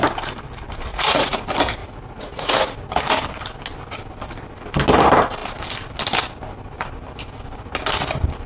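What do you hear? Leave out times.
Plastic wrapping on a pack of trading-card sleeves crinkling and tearing as it is handled and opened by hand, in irregular bursts.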